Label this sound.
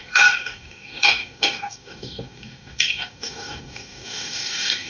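cutlery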